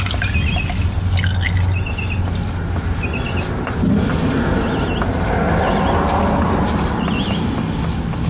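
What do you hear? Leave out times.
Engine oil trickling and dripping as a Hyundai Accent's oil filter is unscrewed by hand.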